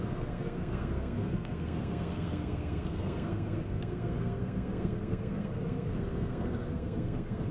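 Inside a moving Scania K280UB bus: its 9.3-litre five-cylinder diesel runs steadily under road and tyre noise, with a few faint clicks.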